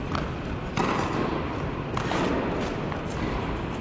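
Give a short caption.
Tennis ball being struck by rackets and bouncing on a hard indoor court during a rally: several sharp knocks.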